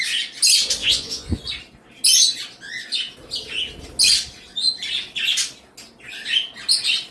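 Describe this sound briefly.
A room full of pet budgies, cockatiels, canaries and other small parakeets chirping and chattering at once, with frequent short squawks over one another.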